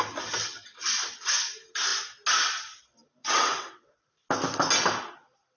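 Steel reinforcing bar being bent by hand around the pins of a steel bending plate with a bending bar: a run of short grating scrapes of steel on steel, about one a second, the last and loudest near the end.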